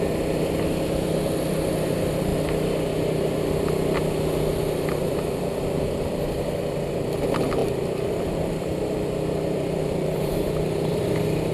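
KTM Duke single-cylinder motorcycle engine running steadily while riding at an even speed, heard from the rider's seat, with the engine note holding level throughout.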